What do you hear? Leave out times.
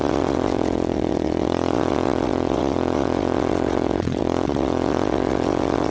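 Yamaha Warrior 350 ATV's single-cylinder four-stroke engine running under load while towing a snowboarder on a rope.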